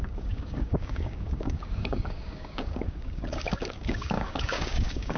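Wind buffeting the microphone and choppy water against an inflatable boat, with scattered knocks. A louder, hissing noisy stretch comes about two-thirds of the way through as a hooked perch is brought to the landing net.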